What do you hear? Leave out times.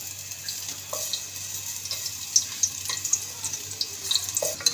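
Sliced onions sizzling in hot oil in a metal pot.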